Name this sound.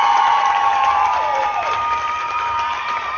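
crowd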